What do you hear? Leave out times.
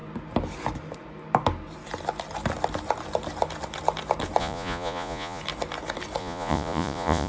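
Plastic spoon stirring thick shampoo and baking soda slime in a plastic tub: a few scattered clicks.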